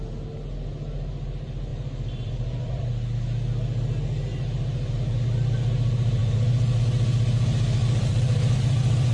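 WDP4D diesel-electric locomotive's EMD 16-cylinder two-stroke diesel engine running under power as the train approaches, a steady low engine note growing steadily louder. Near the end the hiss of wheels on rail rises as the locomotive draws close.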